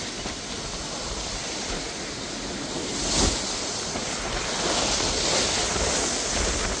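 Sea water rushing and breaking along the hull of a sailing yacht under way, with wind on the microphone. One wave surges louder about three seconds in.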